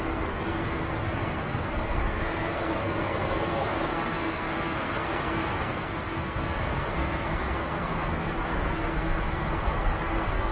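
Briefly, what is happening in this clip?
The four jet engines of a Boeing 747-400 running.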